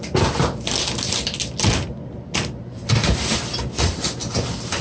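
Irregular clicks and knocks with some crinkling as purchased items and their packaging are handled off-camera.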